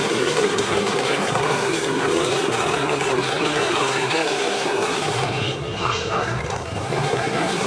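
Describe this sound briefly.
Demolition derby cars' engines running hard and revving, the pitch rising and falling as they push against each other, with crowd voices mixed in.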